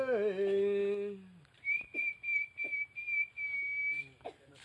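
A man's voice holds a long low note for about a second and a half, its pitch dipping at the start and then steady. Then a single high whistled note is held for about two seconds, wavering slightly.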